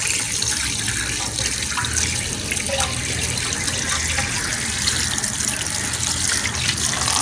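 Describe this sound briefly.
Water spraying from a garden hose through a wire cage and splashing onto the wet floor.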